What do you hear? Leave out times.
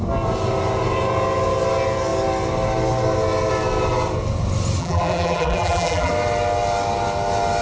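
Kansas City Southern freight locomotive's horn, sounded for a grade crossing: several blasts of a multi-note chord broken by short gaps.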